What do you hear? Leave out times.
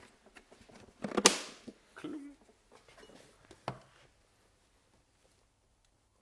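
Irregular plastic clicks, clacks and knocks from handling a car's plastic air filter box as a cotton sport air filter is fitted, the box closed and mounted on an adapter. Several louder knocks stand out among the lighter clicks.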